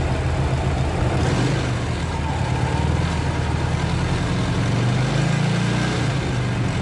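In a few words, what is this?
motorcycle engine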